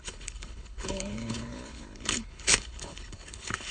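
A K-pop album being handled: booklet pages and packaging rustle, with several sharp clicks, the loudest near three seconds in. A person briefly hums a flat 'mm' from about a second in.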